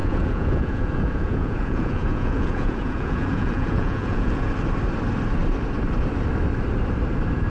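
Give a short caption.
Kawasaki Versys 650 parallel-twin motorcycle under way on a city road, heard from the rider's seat with wind rushing over the microphone.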